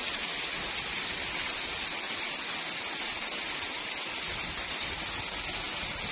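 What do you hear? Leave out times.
Small ephemeral waterfall, a thin stream falling down a rock face and splashing onto stones.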